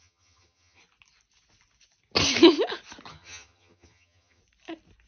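A small black-and-tan dog gives one loud cry about two seconds in, lasting about a second with a pitch that bends up and down, then a short, fainter cry near the end.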